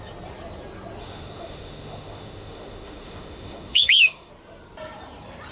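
Female red-whiskered bulbul giving one short, loud call of two or three quick chirping notes about three and a half seconds in, over faint background noise. It is the female call used to rouse male bulbuls.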